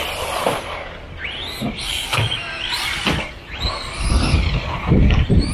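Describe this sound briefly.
1/12-scale RC buggy with a 2850-size 5300kv brushless motor, driven around a track: the motor whines up and down in pitch as it speeds up and slows, over tyre noise and repeated knocks.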